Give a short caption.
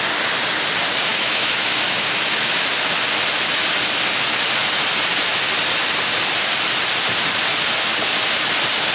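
Steady heavy rain, an even hiss throughout.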